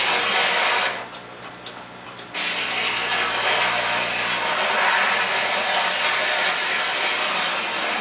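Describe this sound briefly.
Model train running on its track: a steady mechanical rattle of the electric motor's gearing and the wheels on the rails.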